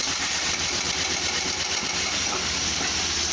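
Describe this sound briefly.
Hydraulic breaker on a Caterpillar 336D excavator hammering limestone in rapid, continuous blows, over the steady running of the excavators' diesel engines.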